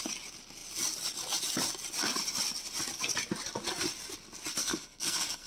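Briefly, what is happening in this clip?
Parcel packaging being handled and opened by hand.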